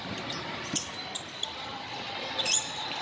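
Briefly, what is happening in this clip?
Sounds of a basketball game in a large hall: the ball bouncing and sneakers squeaking on the hardwood court over steady, echoing crowd chatter.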